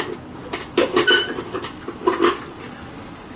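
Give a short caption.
A power adapter and its cord being handled and plugged in: a few separate plastic clicks and knocks.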